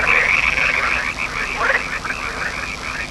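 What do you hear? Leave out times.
A chorus of small animals calling, a dense rapid croaking chatter that fades away steadily.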